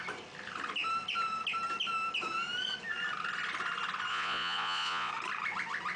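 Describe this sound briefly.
Canaries singing.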